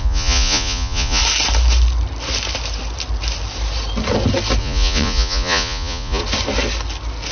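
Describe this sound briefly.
Clear plastic film wrapping crinkling and rustling in irregular handfuls as it is pulled off a potted cactus.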